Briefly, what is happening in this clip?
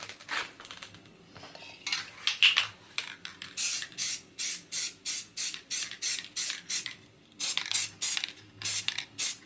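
Aerosol spray-paint cans hissing. First comes a run of many short, quick bursts.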